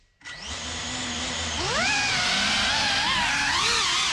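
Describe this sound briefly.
FPV quadcopter's brushless motors and propellers whining, the pitch rising and falling with throttle.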